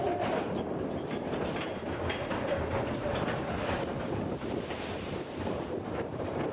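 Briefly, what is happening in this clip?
Roller coaster car running along its tubular steel track: a steady rumble and rattle of the wheels with rushing air.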